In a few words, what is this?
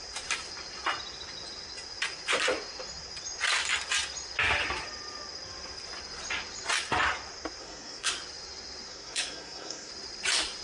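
chopping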